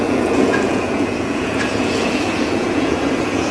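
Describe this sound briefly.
Blowtorch flame burning with a steady, continuous rushing noise that does not change in level.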